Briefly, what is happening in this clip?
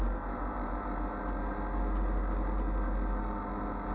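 DJI Phantom quadcopter's motors and propellers whirring loudly and steadily, heard through the GoPro mounted on the drone, with a low rumble underneath.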